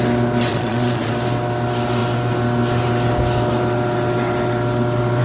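Garage door opener motor running steadily with an even hum as it raises the sectional door.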